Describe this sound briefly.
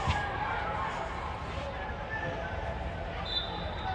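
Youth soccer game inside a sports dome: players and spectators calling out.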